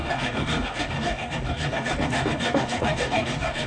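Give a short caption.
Hand rasp scraping over the wooden frame of a bench, shaping the joint where a leg meets a rail: continuous rasping strokes on wood.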